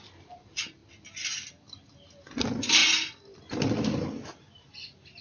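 A plum-headed parakeet fluttering its wings in short noisy bursts as it flaps off a hand, the two biggest flurries about two and a half and three and a half seconds in.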